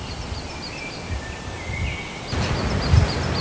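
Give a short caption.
Small birds chirping over an even hiss of sizzling and crackling from lamb testicles searing on a hot stone slab above a wood fire.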